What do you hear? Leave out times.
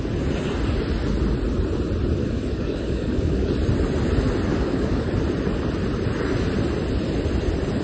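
Surf breaking on a sandy beach.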